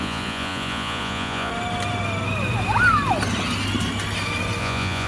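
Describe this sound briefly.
Electric motors and gearbox of a ride-on toy Ford Ranger pickup whining steadily as it drives over asphalt.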